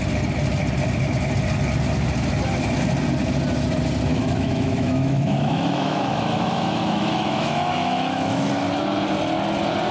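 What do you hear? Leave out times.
1968 Plymouth Valiant drag car doing a burnout: the engine revs up and down while the rear tyres spin and squeal on the wet pavement.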